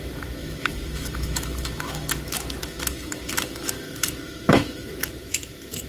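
Scattered light clicks and taps from small carburetor parts and tools being handled while the pilot jet is checked, with one louder knock about four and a half seconds in.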